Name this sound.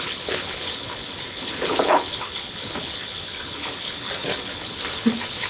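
running water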